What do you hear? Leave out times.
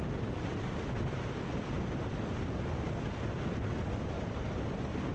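Steady wind rushing over the bike-mounted action camera's microphone as a mountain bike rolls fast down an asphalt road, with the tyres humming on the tarmac underneath.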